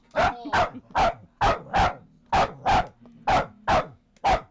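Boston terrier barking over and over at a running foot massager, short sharp barks coming about two to three a second, some in quick pairs.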